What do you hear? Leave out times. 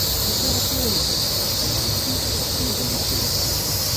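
Steady, unbroken chorus of cicadas, a high shrill hiss, with a faint murmur of distant voices underneath.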